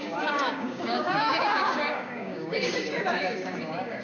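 Chatter of several people talking at once, their voices overlapping, loudest about one and a half seconds in.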